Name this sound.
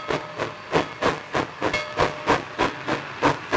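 steam locomotive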